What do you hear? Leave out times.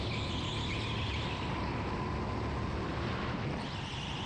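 Onboard sound of a racing go-kart lapping: the kart's motor runs steadily over a low rumble, its high whine dipping and rising again with speed through the corners.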